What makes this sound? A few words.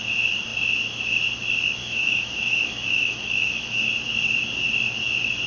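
spray can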